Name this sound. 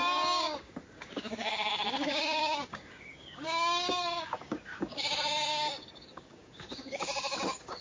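lamb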